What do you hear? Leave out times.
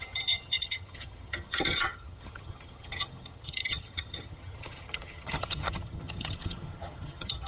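Metal mounting bracket and screws clinking and clicking as the screws are started by hand on a truck bed rack.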